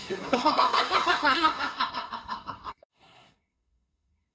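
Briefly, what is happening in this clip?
A person laughing.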